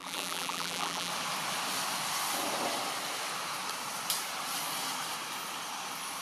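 Steady rushing outdoor background noise with no clear pitch. It drops out for a moment at the very start and fades back in within half a second, with a single faint click about halfway through.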